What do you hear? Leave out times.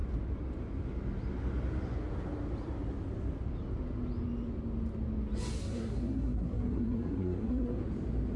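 City street traffic: a steady rumble of engines.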